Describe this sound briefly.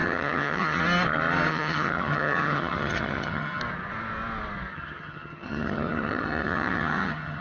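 Yamaha YZ125 two-stroke dirt bike engine heard from on the bike, revving up and easing off over and over as it is ridden along a dirt trail, the pitch climbing and dropping with each burst of throttle.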